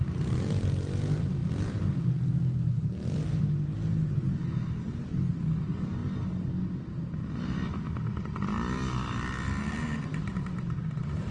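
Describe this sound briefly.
Dirt bike engines running and revving on a dirt track, the pitch rising and falling as the bikes ride.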